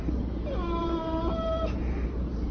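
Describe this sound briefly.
A dog whining.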